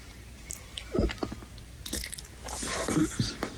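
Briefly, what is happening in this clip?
A person chewing food close to the microphone.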